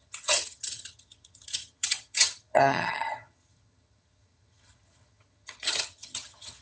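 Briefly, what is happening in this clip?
Packaging of a small parcel being torn open and rustled by hand: short tearing and crinkling sounds after a quiet start.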